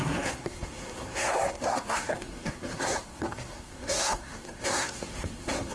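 Cloth rubbing over MDF panels in several short strokes, wiping off excess glue, with light taps and knocks as the wooden kit is handled.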